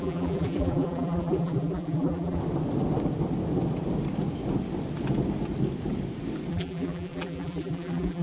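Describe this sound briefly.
Long rolling thunder from a thunderstorm.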